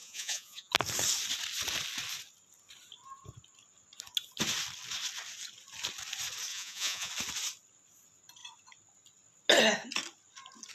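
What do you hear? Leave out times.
A woman coughing and breathing hard in four bursts, her throat burning and tightening from very spicy chili noodles.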